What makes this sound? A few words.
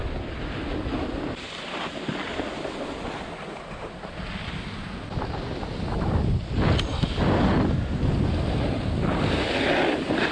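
wind noise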